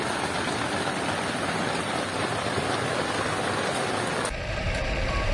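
Heavy rain drumming steadily on rooftop tent fabric, a dense even hiss. About four and a half seconds in it cuts abruptly to a deeper rumble with a few faint short tones.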